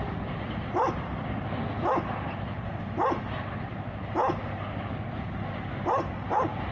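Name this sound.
dog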